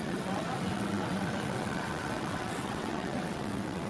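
Roadside street ambience: a steady rumble of passing traffic with indistinct voices of people talking nearby.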